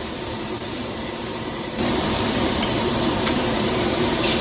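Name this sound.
grilling meat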